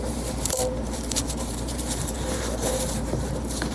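Pennies handled on a cloth surface: one sharp metallic clink with a short ring about three quarters of a second in, then a couple of faint taps.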